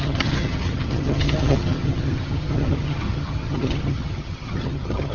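Wind buffeting a GoPro's microphone while cycling: a steady, fluctuating low rumble with a few sharp clicks, the loudest near the end.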